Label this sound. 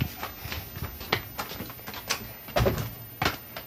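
knocks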